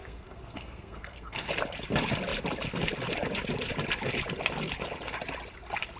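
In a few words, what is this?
water splashing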